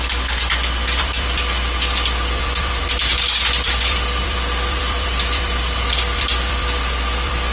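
Computer keyboard keys being typed: a quick run of keystrokes at the start, another short burst about three seconds in, then a few single key clicks.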